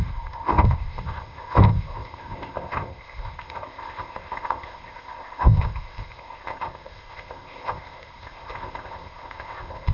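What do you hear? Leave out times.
Wind gusts buffeting the microphone of a camera mounted on a paddled racing canoe, with water noise off the choppy lake, in uneven low rumbles.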